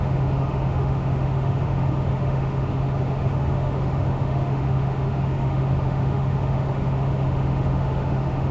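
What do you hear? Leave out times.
Computer fan running steadily: a strong low hum over an even rushing noise, with no change in speed.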